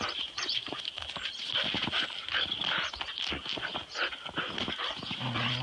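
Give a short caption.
The hooves of a lamb and the paws of border collies clicking and scuffing on a wet, gritty tarmac driveway as they run about in play, many short irregular steps.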